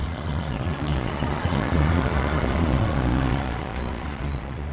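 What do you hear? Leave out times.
A car passing close by.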